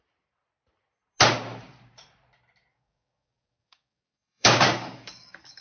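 Two rifle shots from an M1 Garand in .30-06, a little over three seconds apart, each echoing under a covered range roof. After the second shot comes a brief high metallic ringing with a few light clinks.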